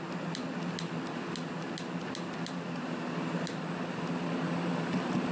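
Handheld butane torch's igniter clicked about eight times in quick, uneven succession, sharp high clicks, as it is struck to light. A steady flame hiss builds over the last couple of seconds once it catches.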